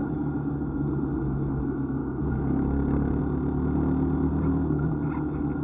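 Engine of the recording vehicle running at a steady cruising speed, an even hum with road noise.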